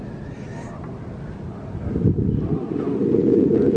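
Wind buffeting the camera's microphone: a rough low rumble that grows louder about two seconds in.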